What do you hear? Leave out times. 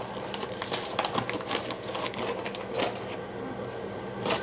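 Kitchen handling noise while preparing pancake batter: irregular rustling, crinkling and small clicks and scrapes, over a steady low hum.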